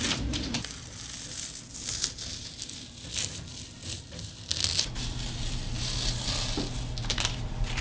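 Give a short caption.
Close-up sounds of painting: a paintbrush rubbing and scratching on paper, with paper crinkling as sheets are handled.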